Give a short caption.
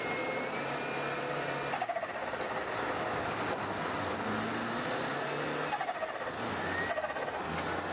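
Car engine driven hard on a snow and ice track.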